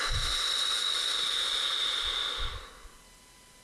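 A woman's long breath out, lasting about three seconds, with a soft low puff at its start and another near its end.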